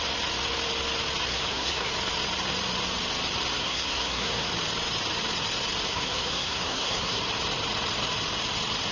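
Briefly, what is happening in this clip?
Band sawmill running steadily, its blade cutting lengthwise through a large trembesi (rain tree) log.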